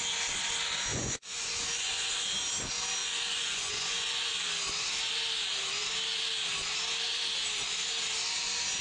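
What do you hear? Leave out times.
Electric angle grinder running with an abrasive disc pressed against a forged steel cleaver blade and its wooden handle, grinding and smoothing the surface.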